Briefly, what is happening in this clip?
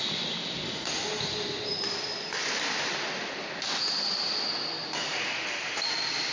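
Badminton being played in a large echoing hall.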